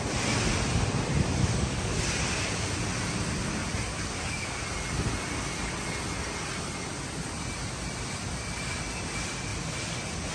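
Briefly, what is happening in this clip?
Conveyor car wash tunnel at work: a steady rush of water spraying onto the vehicle and cloth brushes and curtains rotating against it. The rush swells louder a few times as the car passes different machines.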